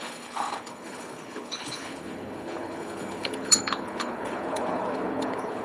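Scattered metallic clicks and clinks of bolts being hand-tightened on an engine's drive-belt tensioner and idler pulley, with one sharp ringing click about three and a half seconds in. A steady hum grows louder in the background through the second half.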